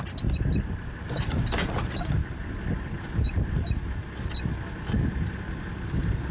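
Safari vehicle's engine running with a low rumble, with scattered light clicks over it.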